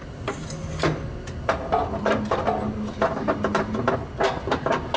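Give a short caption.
Irregular metallic clinks, clicks and knocks of steel suspension and axle parts being handled and shifted by hand on a side-by-side's front suspension.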